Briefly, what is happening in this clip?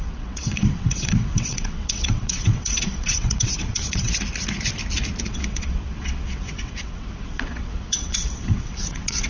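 Small metal clicks, clinks and scrapes as a stainless steel ball valve body and its bolts are handled and worked with a spanner, in dense bursts of ticking.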